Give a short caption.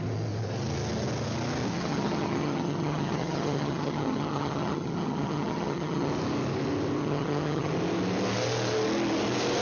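Several dirt late model race cars' V8 engines running together as they lap a dirt oval, a steady droning blend of engines whose pitch wavers as the cars go through the turn.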